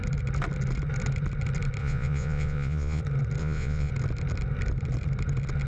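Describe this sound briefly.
Engine of the camera vehicle running at a steady speed: a constant, even drone that holds one pitch throughout, with road and wind noise beneath it.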